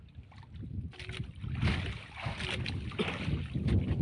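Wind rumbling on the microphone and water splashing against the hull of a small outrigger fishing boat, getting louder about a second in.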